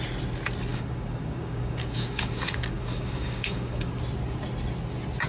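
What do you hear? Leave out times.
Paper and small craft tools being handled on a desk.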